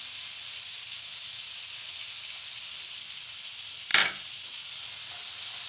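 Chopped garlic sizzling in melted butter and oil in a nonstick frying pan, a steady high hiss, with one sharp knock about four seconds in; a wooden spatula stirs the garlic near the end.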